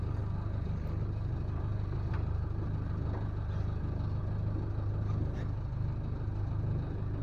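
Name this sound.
boat engine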